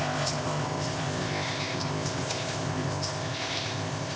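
A steady low electrical hum, as from a kitchen appliance or fan. Under it are faint wet squishing and light ticks of sliced raw beef being mixed by gloved hands in a stainless steel bowl.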